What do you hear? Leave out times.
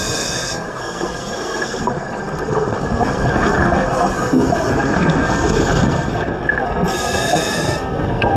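Scuba diver breathing through a regulator underwater.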